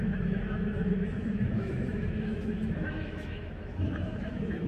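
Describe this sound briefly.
Crowd babble in a large hall.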